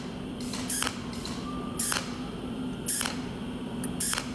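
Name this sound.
cold welder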